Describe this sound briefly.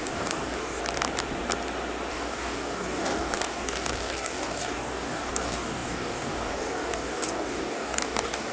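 Shark upright vacuum cleaner running on a laminate floor: a steady motor and airflow rush with a faint whine, and frequent sharp clicks and crackles as small bits of debris are sucked up.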